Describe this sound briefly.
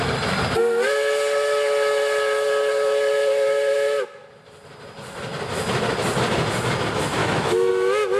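Shay geared steam locomotive No. 11 sounds its multi-tone steam whistle in three long blasts.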